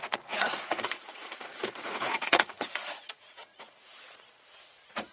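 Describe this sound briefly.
Thin clear plastic clamshell food container being pried open.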